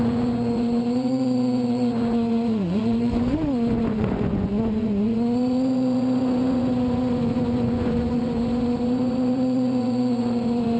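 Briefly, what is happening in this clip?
Quadcopter's brushless motors and propellers whining steadily in flight.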